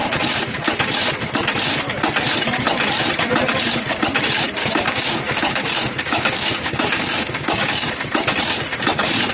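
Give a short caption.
Vintage Takahashi Seisakusho Karui-shiki stationary oil engine running, its large flywheels turning slowly, with a steady rhythm of knocks from each firing and the moving crank.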